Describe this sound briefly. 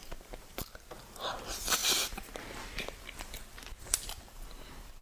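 Close-miked eating: a person biting and chewing bread dipped in a dark sauce, with many short crunchy, crackly bites.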